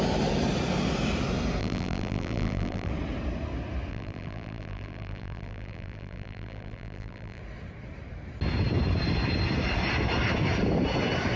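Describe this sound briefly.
Jet engines of an Emirates Airbus A380, a steady roar fading as the plane flies away.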